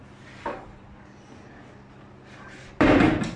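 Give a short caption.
Metal baking tray, its rolls covered by a glass dish, knocking as it is handled and pushed into the oven.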